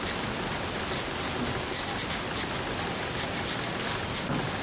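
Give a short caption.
Faber-Castell graphite pencil writing small hand lettering on paper: faint, quick scratchy strokes in short runs.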